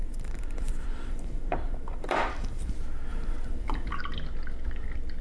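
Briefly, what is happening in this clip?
A few sharp clicks and taps.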